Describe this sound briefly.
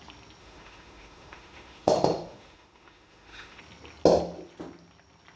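Mutton koftas deep-frying in hot oil with a steady sizzle.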